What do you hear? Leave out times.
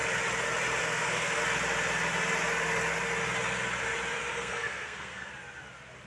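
Massey Ferguson 240's three-cylinder diesel engine labouring under a heavy trailer load. It runs loud and steady.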